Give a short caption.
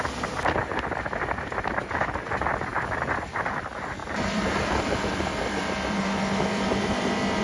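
Outboard motor running at speed, towing a tube, with wind buffeting the microphone and the rush of water from the wake.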